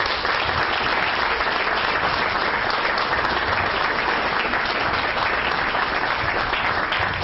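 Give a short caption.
An audience applauding: steady clapping from many hands.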